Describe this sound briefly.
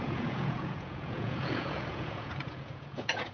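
Spoon and chopsticks clinking against a ceramic bowl and plate in short, scattered knocks, over a steady low hum.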